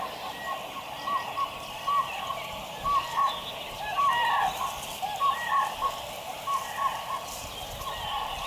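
Many short, hooked animal calls, repeated and overlapping as a chorus.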